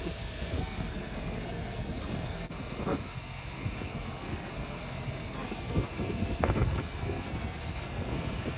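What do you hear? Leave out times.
John Deere 4430 tractor's diesel engine idling steadily, with a few short knocks.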